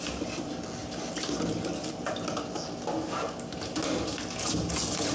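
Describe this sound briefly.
Plastic scrub brush scraping over a live crab's shell, with irregular scratching and knocks against a stainless steel sink.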